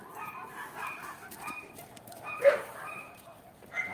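A dog barking, with one louder bark about two and a half seconds in and fainter short calls around it.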